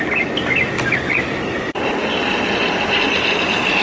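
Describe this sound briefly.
Small birds chirping in short calls over steady outdoor background noise, with a few sharp clicks.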